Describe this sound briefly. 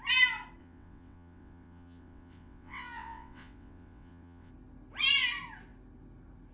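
Young kitten meowing over and over.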